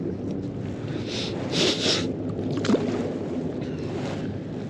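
River water lapping and wind, a steady low wash, with a few short hissing rushes about two seconds in.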